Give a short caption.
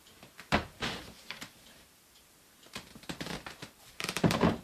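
Irregular knocks, clicks and thunks of a white plastic flap-door shoe cabinet being handled: its flap worked, rare-earth cup magnets fixed to its back panel, and the cabinet set against the steel side of a washing machine.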